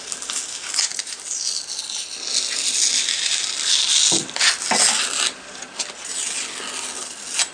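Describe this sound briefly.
Paper masking tape being peeled and torn off the axe multi-tool's steel head.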